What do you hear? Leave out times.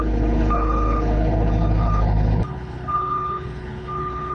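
Cat 259D compact track loader's diesel engine running steadily under load while it works its grapple, with its back-up alarm beeping in runs of regular beeps.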